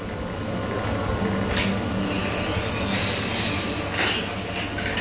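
Rustling and crinkling of a ribbon and plastic artificial-tree branches being handled, a hissing noise that swells in the middle, with two sharp crackles.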